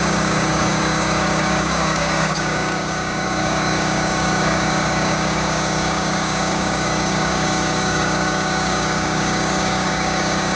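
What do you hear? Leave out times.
The 6.5 hp petrol engine of a hydraulic log splitter running steadily.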